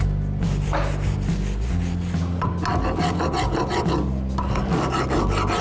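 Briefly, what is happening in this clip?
Flat metal file rasping in repeated strokes across a rusty brake caliper bracket, taking surface rust off the pad abutment.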